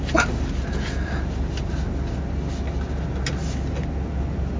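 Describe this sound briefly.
A steel combination wrench clinking against the bolts of a stainless exhaust pipe flange as the bolts are worked loose, in scattered clusters of short metallic clicks, over a steady low hum.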